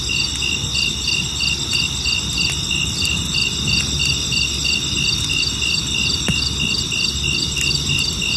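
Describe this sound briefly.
A chorus of crickets trilling steadily in fast, even pulses at several high pitches, over the faint low crackle of a wood campfire.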